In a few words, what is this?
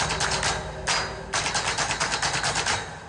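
percussion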